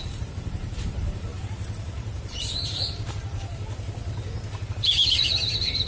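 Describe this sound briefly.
Oriental magpie-robin singing in the rapid, sharp, jumbled 'konslet' style. It opens with a few high whistled notes.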